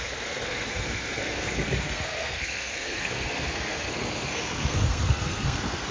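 Steady hiss of fountain jets splashing into a pond, with wind rumbling on the microphone in gusts that grow stronger about four and a half seconds in.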